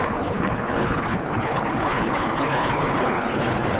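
Loud, steady roar of Blue Angels F/A-18 Hornet jets flying in formation overhead.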